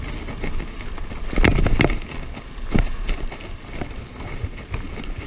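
Child's Specialized Riprock 20-inch mountain bike rolling over pavement with a low rolling noise, and two sharp knocks about a third of a second apart nearly one and a half seconds in, then a fainter knock a second later.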